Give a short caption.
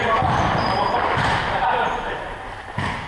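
A ball repeatedly thudding and bouncing on a sports-hall floor, each impact ringing in the large echoing hall. Players' shouts and calls come and go, with short high squeaks of shoes on the court.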